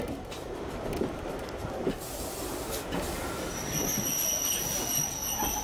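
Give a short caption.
Train running along a station platform.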